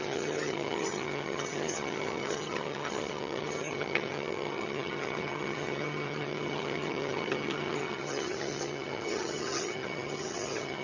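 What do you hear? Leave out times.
Electric coconut-grating machine running steadily: a constant motor hum with a repeated rasping scrape as coconut is shredded.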